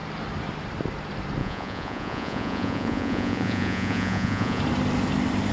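SM42 diesel-electric locomotive's engine running steadily as the heavy out-of-gauge freight train rolls past, its low drone growing louder from about two seconds in, with a few sharp clacks.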